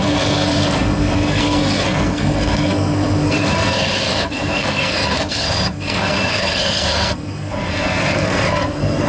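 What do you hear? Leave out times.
A wood lathe spinning an apple-wood vase blank while a hand-held turning tool cuts its face and centre opening: a continuous scraping, rasping cut that rises and falls as the tool works, over the lathe's steady hum.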